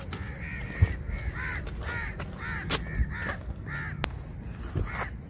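Crows cawing repeatedly, a long run of harsh caws a half second or so apart, with a few sharp clicks in between.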